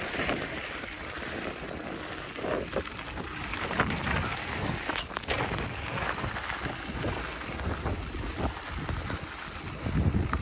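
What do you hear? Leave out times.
Wind rushing over the microphone while a mountain bike rolls along a dirt trail.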